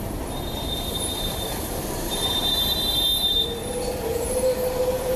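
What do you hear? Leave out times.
Dense city traffic heard from inside a car: a steady low rumble of engines and road, with car horns honking again and again in short blasts.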